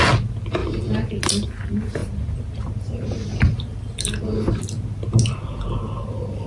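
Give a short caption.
Close-up chewing and mouth sounds of a person eating.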